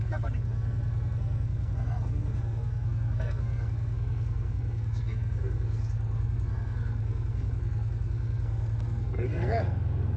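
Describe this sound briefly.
Can-Am Commander side-by-side's engine idling steadily, a low even drone that does not rev up or down.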